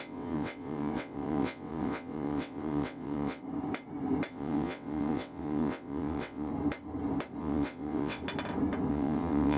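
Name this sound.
hammer on anvil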